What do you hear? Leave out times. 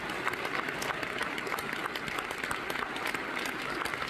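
Large theatre audience applauding steadily, a dense wash of many hands clapping.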